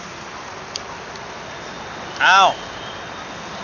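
Steady street ambience with traffic noise and a faint click about a second in, broken about two and a half seconds in by one short spoken exclamation, "อ้าว" ("oh!").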